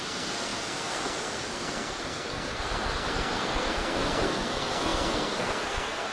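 Sea surf washing on a shingle beach, a steady rushing hiss, with wind buffeting the microphone in low rumbles; it grows louder about three seconds in.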